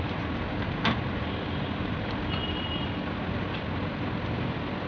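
Steady rushing hiss of a lit gas stove burner under a pan, with a single short click about a second in.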